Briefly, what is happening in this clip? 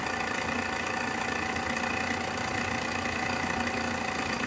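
Mamod Minor 1 disc-crank toy steam engine running fast under steam, a steady hiss and rapid beat of its single oscillating cylinder, mixed with the whir of the string belts, line shaft and small machines of the toy workshop it drives.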